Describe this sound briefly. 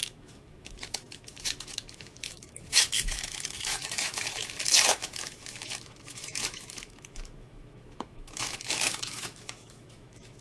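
Foil trading-card pack wrappers being torn open and crinkled by hand, in irregular bursts of crackly rustling with short pauses between.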